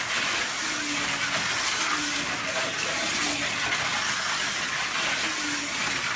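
Scaleauto slot cars lapping a multi-lane slot-car track: a steady rushing whir of electric motors and cars running in the slots, with several brief whines as cars pass.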